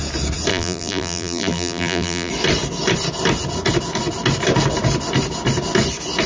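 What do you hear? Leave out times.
A whetstone on a guided-rod knife sharpener scrapes back and forth along the steel edge of a Cold Steel Leatherneck tanto blade.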